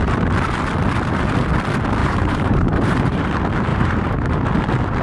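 Strong wind buffeting the microphone: a loud, steady, gusting rumble and rush with no clear pitched engine note.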